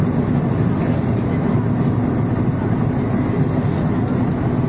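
Steady drone of an Airbus A330's jet engines and rushing airflow heard inside the passenger cabin during the descent to land.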